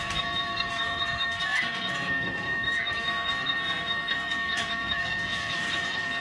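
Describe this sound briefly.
Tank wagons of a freight train rolling through a level crossing, their wheels rumbling with a few clicks over the rail joints. At the same time the crossing's warning bells ring steadily.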